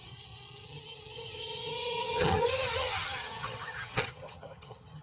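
Nitro RC truck's small two-stroke glow engine running at high revs, its whine climbing in pitch and loudness as the truck comes closer. About halfway in a hard thud cuts across it and the note wobbles and drops away, with another knock about a second and a half later.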